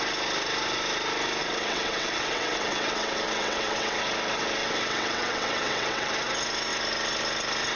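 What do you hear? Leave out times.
Vibratory pile-driving hammer clamped onto a steel pile, running steadily with a rapid, even rattle as it drives the pile.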